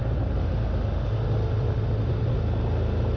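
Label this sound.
motorcycle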